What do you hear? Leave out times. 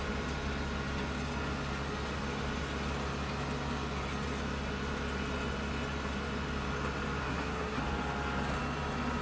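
Kubota Grand L4760 compact tractor's diesel engine working steadily under load, driving its front snowblower as it throws snow, heard from inside the cab.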